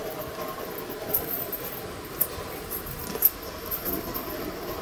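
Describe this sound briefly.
Shay geared steam locomotive No. 5 working away into the woods, a faint steady running sound with a few sharp, irregular clicks and clanks.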